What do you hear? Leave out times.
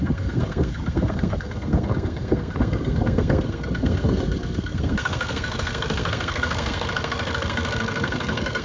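Single-cylinder diesel engine of a two-wheel walking tractor running under heavy load as it drags a loaded trailer through deep mud.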